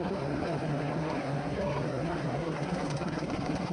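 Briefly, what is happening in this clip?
Commonwealth Railways diesel locomotive's engine running loudly and steadily as the loco moves along the track.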